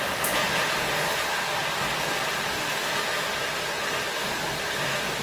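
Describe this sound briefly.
Steady running noise of a moving passenger train heard from inside the carriage: an even rumble and hiss of the wheels on the track.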